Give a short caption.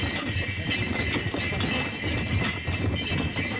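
A pair of horses pulling a sleigh, their hooves beating steadily on a snowy track.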